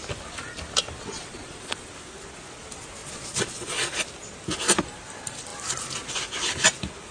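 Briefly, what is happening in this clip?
Light handling noise with scattered soft clicks.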